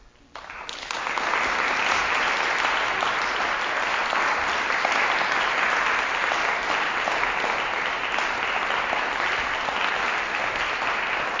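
Audience applauding. The applause swells in about half a second in, holds steady, and cuts off suddenly near the end.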